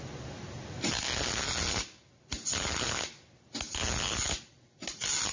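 MIG welder stitch-welding a steel plate into a cut truck frame: four short bursts of arc, each about a second or less, starting about a second in, with brief pauses between.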